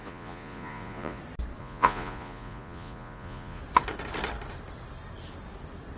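Kitchen knife and hand peeler working vegetables over a wooden chopping board: a few sharp knocks of blade on wood, two of them loud, about two seconds apart in the middle.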